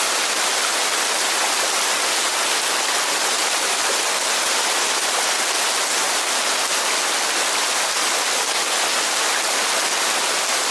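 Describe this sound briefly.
Constant rain falling on pavement: a steady, even hiss of water that does not change.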